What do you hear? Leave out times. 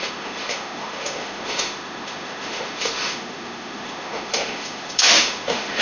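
A cardboard toy box being opened and unpacked by hand.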